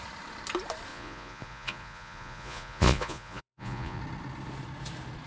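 A steady machine-like hum under a few light clicks and one loud knock about two and a half seconds in. The sound cuts out for an instant just before four seconds, after which a lower, steadier hum comes in.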